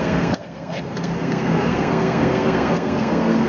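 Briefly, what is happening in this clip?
Fried rice sizzling in a steel wok as a metal spatula stirs and scrapes it, with short clanks of the spatula against the wok.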